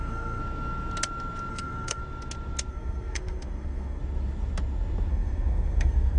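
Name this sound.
vehicle engine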